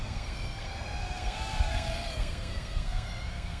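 Motors and propellers of a 65 mm toothpick micro quadcopter whining in flight, heard from the ground over a low background rumble. The whine dips in pitch around the middle and rises again near the end as the throttle changes.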